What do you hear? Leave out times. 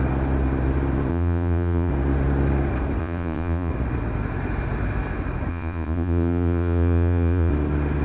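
Suzuki GSR750's inline-four engine through a Fuel stainless MicroMini aftermarket exhaust with its dB-killer fitted, running at a steady low town speed.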